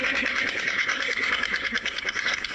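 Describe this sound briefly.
Small electric motor of a miniature model chaff cutter running steadily with a high whine, driving its flywheel cutter as grass is fed in.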